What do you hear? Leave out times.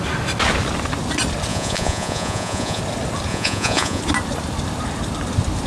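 Sharp metallic clinks of camp cookware being handled.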